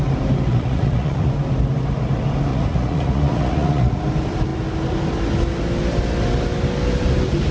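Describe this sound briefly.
2003 BMW M3's straight-six engine under hard acceleration on a racetrack, heard from inside the cabin. Its revs climb steadily and drop back sharply several times through the lap, over steady tyre and wind noise.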